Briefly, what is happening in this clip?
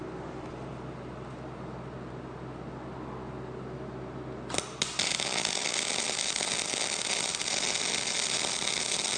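Electric arc welding.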